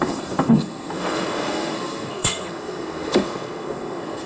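A utensil clicking and clinking against a plate in several separate sharp knocks, the sharpest about two and a half seconds in, over a steady background hiss.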